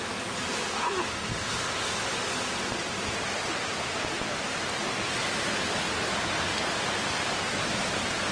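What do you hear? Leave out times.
Hurricane wind and heavy rain, a loud steady rushing noise with no distinct events.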